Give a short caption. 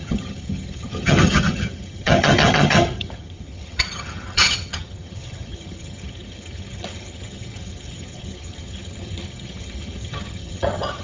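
A silicone spatula stirring chicken pieces in tomato sauce in a stainless steel frying pan: a few wet scraping strokes.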